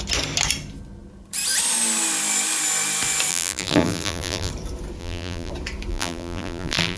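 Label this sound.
drill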